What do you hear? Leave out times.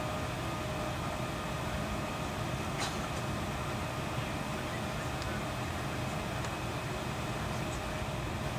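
Steady jet engine hum heard inside an airliner's cabin while it taxis.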